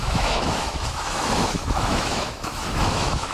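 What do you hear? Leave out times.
Skis scraping and swishing through snow on a downhill run, mixed with wind rushing over the microphone.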